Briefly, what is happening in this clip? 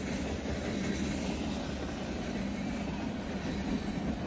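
Freight cars of a long mixed freight train rolling past close by, a continuous rumble and clatter of steel wheels on rail.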